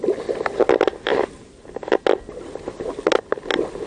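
Fleece sleeve rubbing and brushing over a body-worn camera's microphone, a series of irregular scuffs.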